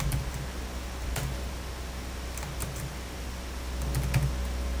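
A few scattered keystrokes on a computer keyboard, separate sharp clicks a second or so apart, over a steady low hum.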